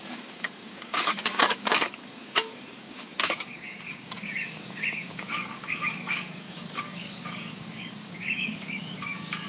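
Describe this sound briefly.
Thin steel panels of a small folding wood stove clicking and scraping as they are handled and slotted together.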